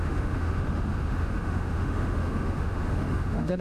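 Bajaj Pulsar NS160 motorcycle riding at a steady cruise, its engine drone mixed with heavy wind rushing over the microphone. A man starts speaking near the end.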